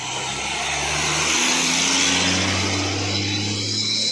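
Diesel engine of a Hino truck pulling out of a narrow tunnel and passing close by. Its pitch climbs as it gains speed, and it is loudest about halfway through. The sound breaks off abruptly near the end.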